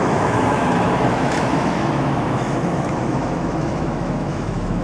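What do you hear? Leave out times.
Helicopter overhead.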